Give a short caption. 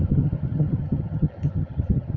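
Winix PlasmaWave air purifier running, its fan blowing air up out of the top grille onto the microphone as a loud, irregular low buffeting rumble.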